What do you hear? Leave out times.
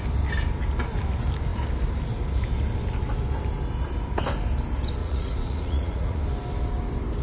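Steady, high-pitched shrill of an insect chorus, over a low background rumble.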